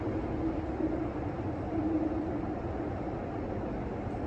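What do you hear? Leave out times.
Inside an MTR Island Line M-Train carriage running through the tunnel: a steady, loud rumble of wheels and running gear, with a droning hum held at one pitch.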